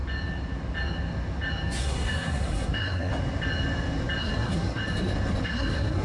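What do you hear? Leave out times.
Two Amtrak P42DC diesel locomotives hauling Superliner passenger cars pass close by at speed.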